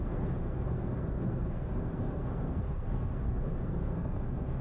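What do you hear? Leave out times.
Car driving along at steady speed: a continuous low rumble of engine and road noise that never lets up.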